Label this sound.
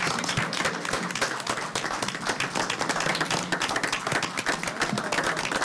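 applause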